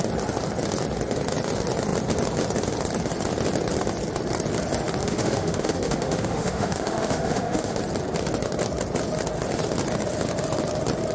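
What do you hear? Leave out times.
Massed fireworks and firecrackers going off in a dense, continuous crackle of countless short cracks, over the steady roar and chanting of a packed football stadium crowd.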